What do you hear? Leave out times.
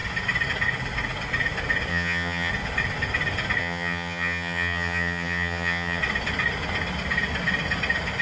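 Model train running on the layout: a steady whir and rumble of the small motor and wheels on the track, with a high, rapidly pulsing tone.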